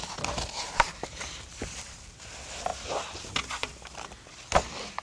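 Books being handled on a small table: paper rustling and pages flapping, with scattered light clicks and two sharp knocks, about half a second in and about four seconds in.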